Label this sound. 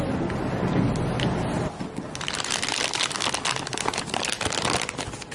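piping bag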